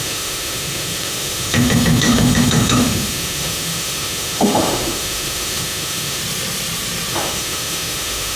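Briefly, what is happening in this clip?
Chicken drumsticks frying in a pressure-cooker pot, with a steady sizzle.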